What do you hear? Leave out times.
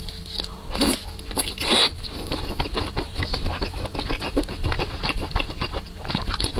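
Close-miked chewing and biting of sauce-coated fried skewers: a steady run of wet, sticky mouth clicks and small crunches, with a few louder bites standing out.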